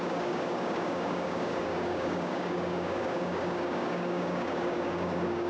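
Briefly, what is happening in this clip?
MBTA commuter rail train of bilevel coaches moving slowly through the platform, over the loud, steady drone of a diesel locomotive engine.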